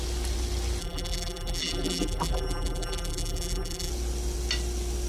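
Mixed vegetables frying in a pan with a low, steady sizzle. A sharp clink sounds about one and a half seconds in, with lighter ticks later.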